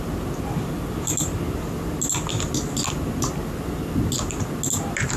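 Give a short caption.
Computer keyboard keystrokes and mouse clicks, irregular and scattered.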